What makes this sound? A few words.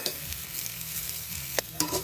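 stir-frying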